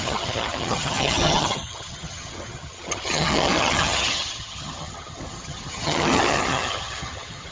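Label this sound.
sea waves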